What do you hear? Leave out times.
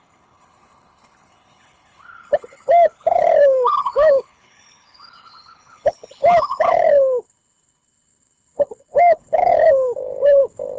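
Mixed recordings of spotted dove, red collared dove and zebra dove calling.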